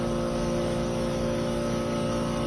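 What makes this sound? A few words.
electric motor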